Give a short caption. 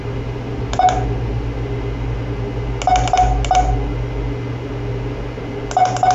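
Keypad beeps from a ZKTeco F18 access-control terminal as its keys are pressed: short, same-pitched beeps, some single and some in quick runs of two to four, as letters are typed in by pressing a key repeatedly until the wanted letter comes up.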